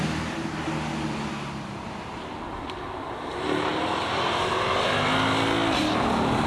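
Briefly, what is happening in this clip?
Lexus IS F's 5.0-litre V8 accelerating hard past the roadside several times. The engine note rises with each run and drops back between them.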